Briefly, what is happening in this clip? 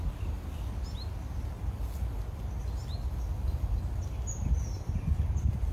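Outdoor ambience that starts abruptly: a steady low rumble.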